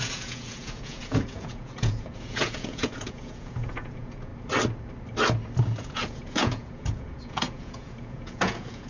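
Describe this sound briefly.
Small cardboard trading-card boxes being handled and opened by hand.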